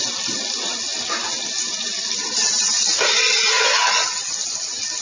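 Butter melting and sizzling with cardamom pods in a stainless steel pot, a steady hiss that grows louder about halfway through as it is stirred with a slotted spatula, with a light click of the spatula on the pot.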